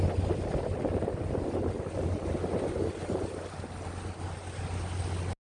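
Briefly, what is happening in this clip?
A boat engine running with a steady low hum, with wind on the microphone and water rushing.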